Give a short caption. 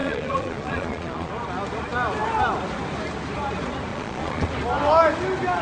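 Scattered shouts and calls from players and spectators over a steady wash of water splashing from swimming water polo players.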